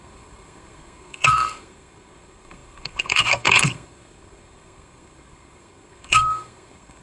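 Two shots from a .22 FX Impact M3 PCP air rifle, about five seconds apart, each a sharp crack with a short metallic ring. Between them comes a quick run of clicks and clinks as the side-lever action is cycled to chamber the next pellet. Another short click comes near the end.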